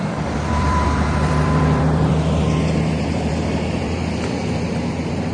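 A distant engine running steadily, a low hum with a faint whine, swelling about half a second in and slowly fading away.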